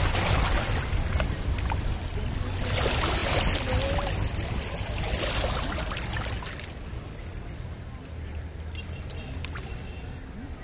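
Ganges river water running and lapping over the rounded stones at the shore, a steady rushing that is louder for the first half and then eases.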